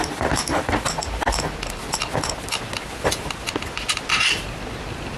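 Insulated copper electrical wires handled and twisted together by hand to make a splice: irregular light rubs and ticks of wire, stopping about four and a half seconds in.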